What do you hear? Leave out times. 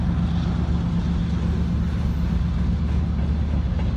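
Freight train passing.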